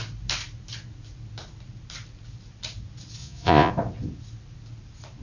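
Tarot cards being handled on a table: a scatter of light clicks and taps, with one louder knock about two-thirds of the way through.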